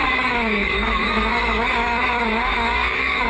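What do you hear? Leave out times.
Small open-wheel race car's engine heard from the cockpit.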